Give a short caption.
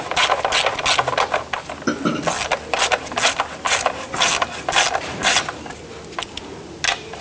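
Hand ratchet clicking in quick runs as 10 mm nuts are run down to hold the ignition coils on the valve cover, with light metal clinks of socket and nuts in between.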